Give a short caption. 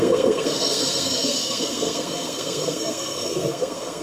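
Scuba diver breathing through a regulator underwater.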